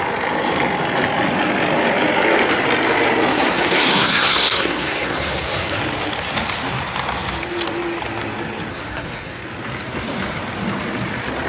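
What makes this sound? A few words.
model train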